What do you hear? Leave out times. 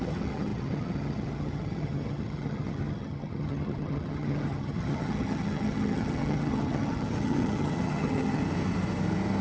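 Car engine and road noise heard from inside the cabin while driving.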